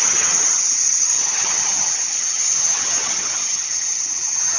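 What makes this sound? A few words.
insects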